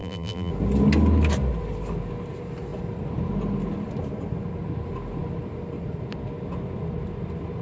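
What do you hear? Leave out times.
Car on the move: steady low engine and road rumble with a faint hum.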